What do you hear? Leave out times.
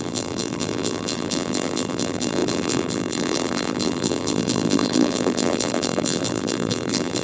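Empty BNSF Auto-Max autorack cars rolling past: a steady rumble and clatter of wheels on rail. A few brief, sharper noises stand out.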